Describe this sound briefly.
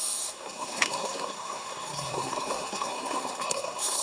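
Scuba diver breathing underwater through a regulator.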